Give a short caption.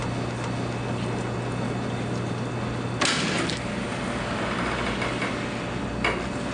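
A series of sharp knocks and taps over quiet room tone and a low steady hum.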